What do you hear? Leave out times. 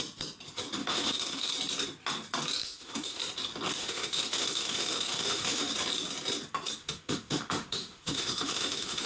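Whole coriander seeds being pounded and ground with a pestle in a mortar: a steady run of rapid knocks and gritty crunching scrapes.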